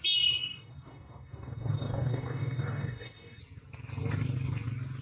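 Infant macaque giving one short, high-pitched squeak about half a second in, followed by two stretches of low rumbling.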